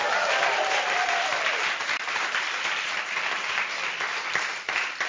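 Studio audience applauding, easing off near the end.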